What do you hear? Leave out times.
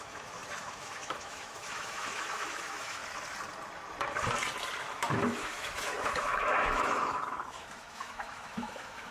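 Water running from a garden hose into a stainless steel sink and a plastic bucket as the bucket is rinsed, with a few knocks of the bucket against the sink.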